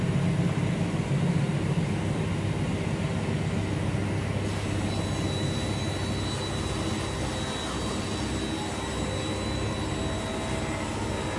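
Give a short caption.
Wadkin table saw running and rip-cutting a long solid oak board, a steady loud machine noise with a dust extractor drawing through the blade-guard hose.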